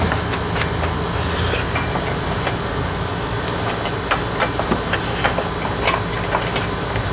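Light, irregular clicks and taps of plastic clips and trim being handled as a car's A/C condenser is fitted into its mounts, over a steady low hum.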